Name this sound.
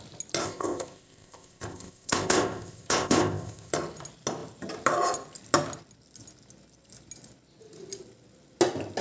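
ladle and pan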